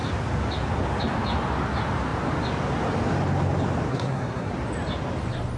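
Outdoor ambience in a TV drama soundtrack: a steady background hiss with a low hum, and small birds chirping briefly now and then.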